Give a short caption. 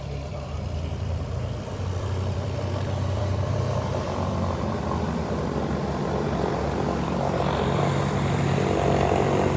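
Twin-engine propeller aircraft taxiing closer, its engines and propellers running steadily and growing louder as it approaches.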